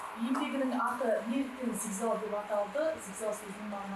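A woman speaking in short phrases, the words not made out.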